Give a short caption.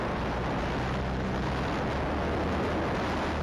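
Air rushing over a camera mounted on a radio-controlled model plane in flight, with the steady whine of the plane's motor and propeller.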